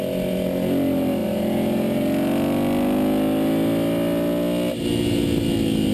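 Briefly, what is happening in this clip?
Ducati motorcycle's L-twin engine under hard riding on a race track, pitch climbing and dropping with each gear change and throttle roll-off through the corners, with wind rush on the bike-mounted camera.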